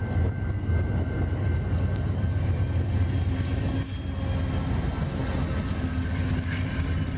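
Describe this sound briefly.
Amtrak Downeaster passenger train with its GE Genesis diesel locomotive passing close by: a loud, steady rumble of wheels on rail and engine.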